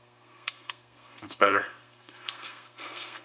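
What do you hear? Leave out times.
Close handling noise from a Rode Stereo VideoMic being fitted with a fresh battery: scattered sharp plastic clicks and taps from the mic body and battery door.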